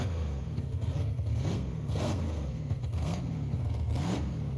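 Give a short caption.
A 1970s Dodge Challenger Pro Stock drag car's V8 being revved again and again as the car creeps along.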